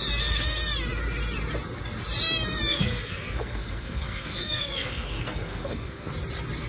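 Three high-pitched kitten mews, each falling in pitch, about two seconds apart.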